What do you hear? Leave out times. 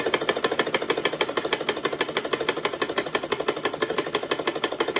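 Usha sewing machine stitching through cloth.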